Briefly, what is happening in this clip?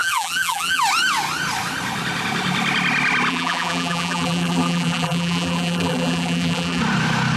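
British emergency vehicle siren.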